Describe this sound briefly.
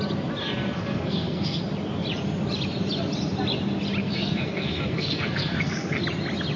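Many small birds chirping continuously, short quick calls overlapping one another, over a steady low background rumble.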